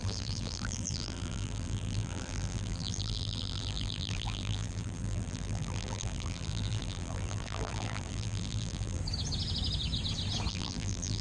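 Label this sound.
bird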